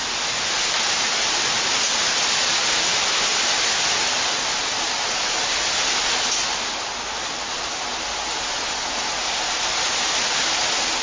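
Steady rushing hiss of small cooling fans blowing air into and out of thin plastic garbage bags, with a few faint clicks scattered through it.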